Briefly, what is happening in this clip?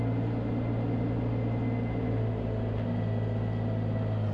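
Small loader's engine running steadily under load, its pitch shifting a few times, as it pushes a scraper blade through manure slurry along a slatted barn floor.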